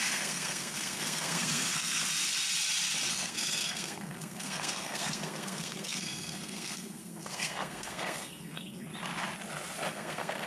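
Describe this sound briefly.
Feed being poured from a plastic bag into a hanging barrel feeder.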